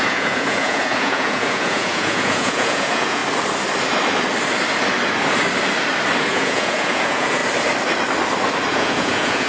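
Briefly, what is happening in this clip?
Intermodal freight train cars, loaded with highway trailers and containers, rolling past at speed: a steady, loud rush of wheel and rail noise.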